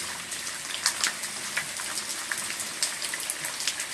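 Ballpoint pen writing on paper on a clipboard: scratchy strokes with scattered short ticks, over a steady background hiss.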